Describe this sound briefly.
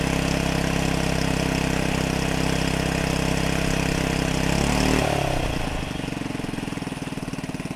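Vintage Briggs & Stratton single-cylinder engine on a Fox Sprite minibike, fitted with a newly added Tecumseh carburettor, running on a stand.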